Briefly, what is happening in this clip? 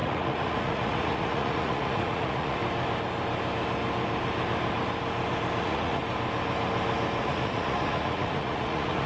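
Loud, steady machinery noise of a ship's engine room: an even mechanical din with a constant hum and a fixed whine over it.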